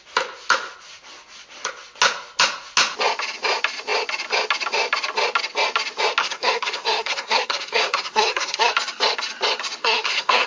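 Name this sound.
woodworking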